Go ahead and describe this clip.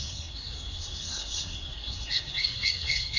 Soundscapes > Nature
Al amanecer (At dawn)
Antes del amanecer en el bosquecito Matero, cerca de las 7:40 am del 16 de abril de 2025. El registro fue realizado con ZOOM H6, usando la cápsula MS (Mid-Side). Luego fue editado con Audacity 3.7.3. Before dawn in the Matero grove, around 7:40 a.m. on April 16, 2025.. The recording was carried out with ZOOM H6, using the MS (Mid-Side) capsule. It was then edited with Audacity 3.7.3. No hay cosa más capaz de hacernos calar en el conocimiento de la miseria humana, como el considerar la verdadera causa de la agitación continua, en que pasan los hombres toda su vida. El alma es encerrada en el cuerpo, para hacer en él una mansión de poca duración. Sabe que no es más que un paso, para un viaje eterno, y que no tiene más que lo poco que dura la vida para prevenirse a él. Las necesidades de la naturaleza le roban una gran parte. No le queda sino muy poco de que poder disponer.